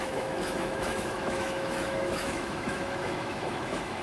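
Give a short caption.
Passenger coaches of a departing train rolling past, their wheels clicking over the rail joints, with thin, slowly drifting squeal tones from the wheels.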